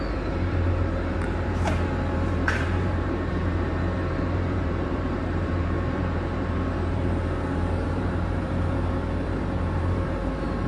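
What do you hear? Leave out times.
Steady low mechanical hum with a few faint steady tones above it.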